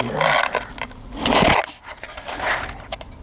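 Wood gasifier's shaker grate being rocked back and forth inside the steel vessel: irregular crunching and scraping, loudest just under one and a half seconds in.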